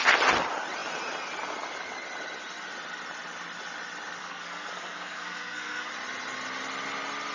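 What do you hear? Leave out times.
Triumph Tiger 800's three-cylinder engine running under way.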